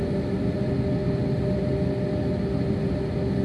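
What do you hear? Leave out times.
Airliner cabin during taxi: the jet engines run at idle under a steady low rumble.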